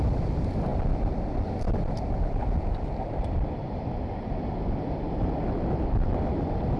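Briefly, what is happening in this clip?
Strong wind buffeting the microphone: a loud, steady rumble with a few faint ticks.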